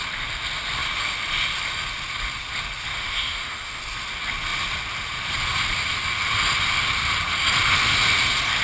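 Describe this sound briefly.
Wind and rushing water heard through a head-mounted GoPro as a kitesurfer's board skims over choppy sea, a continuous noise with low rumbling buffets. A few sharp thumps stand out.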